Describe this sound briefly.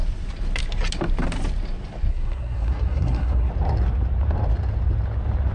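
Steady low rumble of the Lexus GX460 SUV driving, road and engine noise.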